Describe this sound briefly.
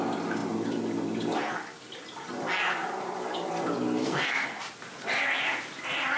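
Savannah cats play-fighting and making cat vocal sounds.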